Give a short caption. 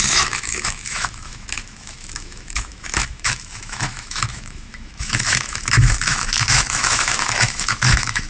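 Plastic cling film crinkling and rustling in irregular bursts as it is handled around a loaf pan.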